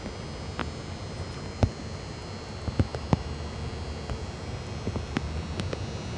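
Steady rain with single drops tapping close by at irregular moments, over a low steady hum.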